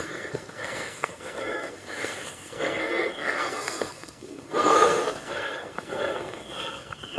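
A hiker panting heavily while climbing a steep trail under a heavy pack: a run of quick, uneven breaths.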